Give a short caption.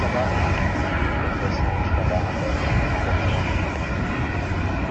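Jet airliner's engines at takeoff power as it climbs out, a loud steady rumble that slowly fades.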